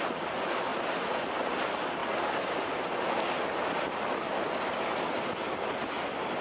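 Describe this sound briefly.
Steady rush of water and wind from a moving passenger ferry under way on open sea, with a faint steady hum underneath.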